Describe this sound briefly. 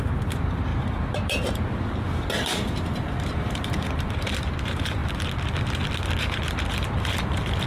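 Steady low rumble of wind and surf at the seashore.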